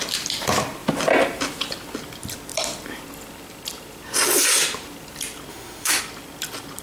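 Close-miked chewing and mouth sounds of a person eating, with scattered small clicks. A louder noisy burst comes about four and a half seconds in, and a sharp click follows as a boiled sausage is bitten off a fork.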